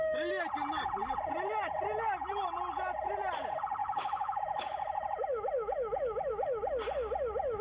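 Police car siren changing modes: the tail of a slow falling wail, then a rapid warble about half a second in, then a fast yelp sweeping up and down about five times a second over the last few seconds.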